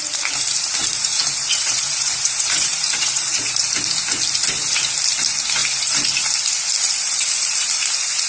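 Hot oil in a kadhai sizzling and crackling steadily as thin slices of raw banana are shaved straight into it off a steel grater's slicing blade, with faint repeated strokes of the banana across the blade.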